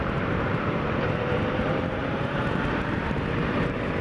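Yamaha XJ motorcycle running at highway cruising speed, heard from the bike itself, with heavy wind rush over the microphone; the engine note rises slightly in the middle as it gains a little speed.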